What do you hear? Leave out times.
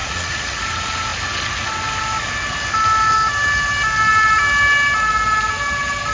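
Steady splashing of a large public fountain over the low rumble of city traffic.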